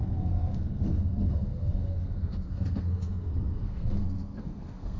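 Hiroshima Electric Railway type 1000 tram running on street track, heard from inside the car: a steady low rumble with a faint motor whine that falls slowly in pitch.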